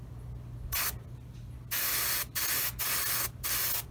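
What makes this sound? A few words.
airbrush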